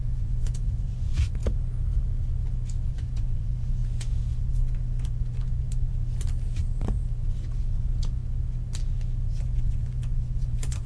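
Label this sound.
trading cards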